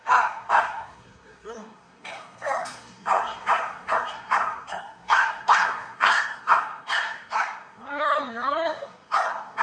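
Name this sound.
dog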